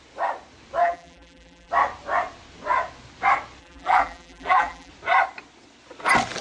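A dog barking over and over, about ten barks a little over half a second apart, followed near the end by a short louder clatter as the front door is opened.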